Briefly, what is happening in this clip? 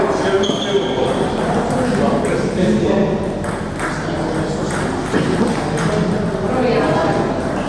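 Table tennis play in a hall: sharp clicks of celluloid-type balls off bats and the table, with short high pings scattered through. Indistinct chatter runs underneath.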